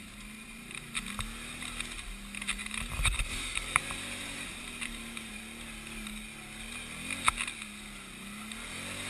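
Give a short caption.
Can-Am 500 XT ATV's V-twin engine working uphill on a rough trail, its pitch rising and falling with the throttle. Short knocks and thuds from the machine hitting bumps.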